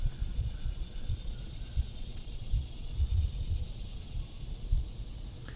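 Wind buffeting the microphone in low, uneven gusts, over a steady high-pitched drone of insects.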